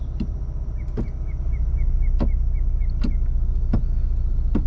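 A 2021 Ford Bronco idling in neutral, heard from inside the cabin, while its transfer case is shifted from four-low to four-high. A steady low engine hum runs under scattered sharp clicks, with a quick run of short high beeps, about four a second, from about a second in to past three seconds.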